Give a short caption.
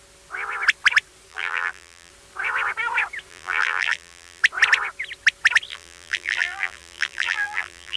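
Quail (batair) calling over and over in short, sharp calls with a wavering pitch, coming thick and uneven, as on a quail lure recording played to draw birds in. A faint steady hum lies underneath.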